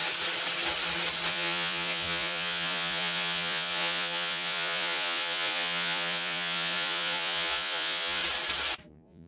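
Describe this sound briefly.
An electric angle grinder with a sanding disc runs steadily as it sands a small piece of wood.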